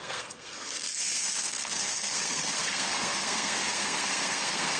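A steady rushing hiss comes in about a second in and holds at an even level.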